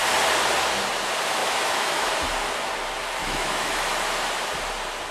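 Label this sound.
rushing noise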